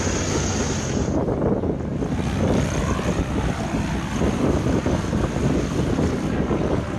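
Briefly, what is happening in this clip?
Mini ultralight trike's Briggs & Stratton engine and propeller running at a steady pitch.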